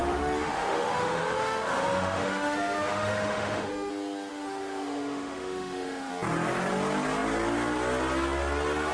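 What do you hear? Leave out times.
Motorcycle engine on a dynamometer, running steadily at moderate revs.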